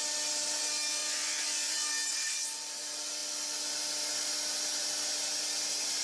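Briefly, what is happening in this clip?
CNC router spindle with an end mill cutting rigid polyurethane foam: a steady whine over the rasping of the cutter in the foam.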